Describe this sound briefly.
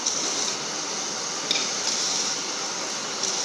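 Three-torch oxy-fuel bevel cutting head on a CNC gantry flame cutter hissing steadily as it heats and begins cutting thick steel plate.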